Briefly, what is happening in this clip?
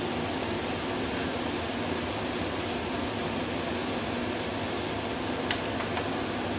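Blower door fan running steadily, holding the house depressurized for a single-point air-leakage reading at 50 pascals.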